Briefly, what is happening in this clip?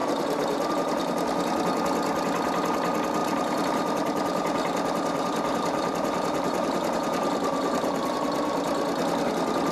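Singer EM9305 computerized embroidery machine stitching out a design: a steady, continuous whine with rapid needle stitching, the whine wavering slightly in pitch.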